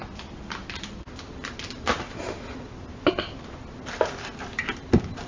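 Items in a cardboard sample box being handled: a few light taps and knocks as a metal drink can among the products is touched and lifted. A duller knock about five seconds in is the loudest.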